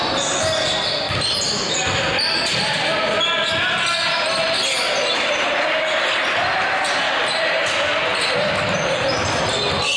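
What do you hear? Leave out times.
Basketball being dribbled on a hardwood gym floor, with players' and spectators' voices echoing through the large hall.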